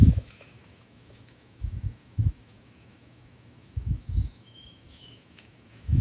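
Insects shrilling steadily and high-pitched, with a pulsing note above. Several dull low bumps break in, the loudest just after the start and another lasting most of a second near the end.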